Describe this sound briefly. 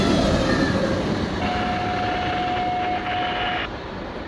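Freight train of hopper and tank cars rolling past close by: a steady rumble and clatter of steel wheels on the rails.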